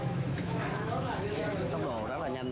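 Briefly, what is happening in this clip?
Voices chattering in the background over a steady low hum, with short clicks and scrapes of a knife spreading filling into a split baguette.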